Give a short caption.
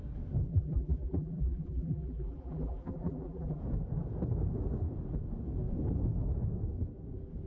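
Thunderstorm: a loud, continuous low rumble of thunder that swells and eases without any sharp crack.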